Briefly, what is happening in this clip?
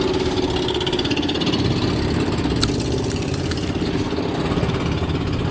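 Engines of small motorized fishing boats running steadily, a low drone with several overlapping tones.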